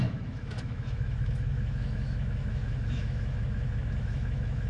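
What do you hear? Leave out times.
Vehicle engine idling steadily, with a handful of short sharp knocks scattered through.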